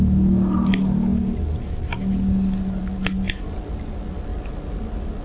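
Wooden fork and spoon working through a bowl of instant noodles in chili sauce, giving a few soft clicks and scrapes as the noodles are mixed and lifted, over a loud steady low rumble.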